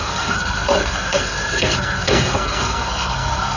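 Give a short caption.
Semolina toasting in butter in a stainless steel frying pan, sizzling softly as it is stirred. The stirring utensil scrapes and knocks against the pan about half a dozen times.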